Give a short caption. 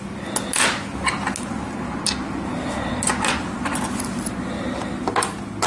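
Irregular small plastic clicks, taps and snaps as fingers lift and work the SIM card cover and card slot in a Spypoint Live trail camera's battery compartment. The clicks come singly and in quick clusters, with a faint steady hum underneath.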